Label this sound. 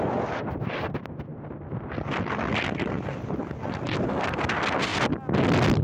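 wind noise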